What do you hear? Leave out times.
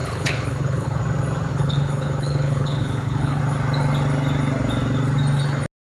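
Forest insects buzzing and chirping: a steady high buzz with a fast, even pulse, repeated short high chirps, and a low steady hum underneath.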